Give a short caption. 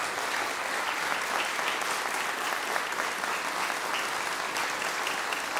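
The last notes of a baroque lute ring and die away.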